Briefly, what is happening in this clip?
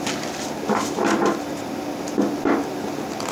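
A tarot deck being shuffled by hand.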